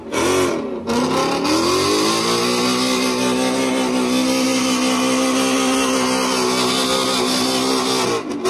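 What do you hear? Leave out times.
Car engine revving hard during a burnout.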